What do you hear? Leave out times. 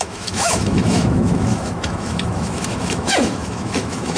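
Backpack harness being put on and adjusted: nylon straps rasping through their buckles.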